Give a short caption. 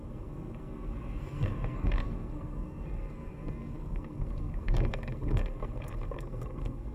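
A car driving in city traffic, heard from inside its cabin.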